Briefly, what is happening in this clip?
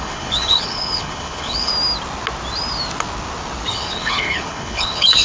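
Gulls calling.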